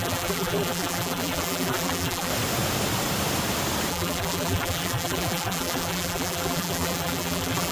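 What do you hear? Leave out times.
Waterfall: white water cascading down over boulders, a steady, unbroken rush of water.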